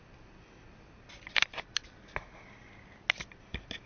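A few small, sharp clicks and taps of handling, starting about a second in, as the doll charm on its chain is hung back on a metal hanger stand.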